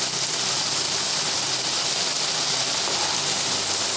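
Onion-and-spice masala sizzling steadily in hot oil in a non-stick wok, being fried on low heat until the oil separates.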